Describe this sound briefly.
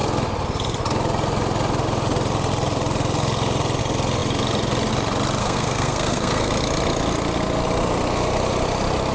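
Go-kart engine running hard, heard close up from the driver's seat. It is a steady loud drone whose pitch rises gently at times as the throttle is held through the straights.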